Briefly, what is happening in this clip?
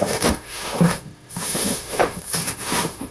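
Kraft paper wrapping being unsealed and opened by hand, rustling and crackling in short irregular bursts.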